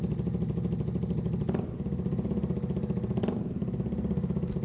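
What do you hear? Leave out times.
FKM 3GP's 292cc liquid-cooled single-cylinder four-stroke engine starting up and idling.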